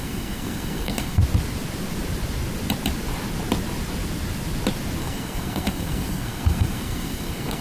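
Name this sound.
computer keyboard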